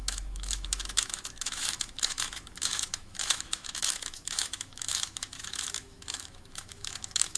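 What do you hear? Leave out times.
Plastic 3x3 Rubik's cube turned rapidly by hand, its layers clicking and clacking in quick, irregular runs of turns.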